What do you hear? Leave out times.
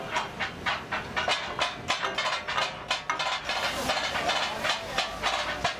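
Metal spatulas clanking fast and irregularly against several big flat metal griddles, the clatter that gives kat-a-kat (tak-a-tak) its name, over a steady hiss of sizzling and steam.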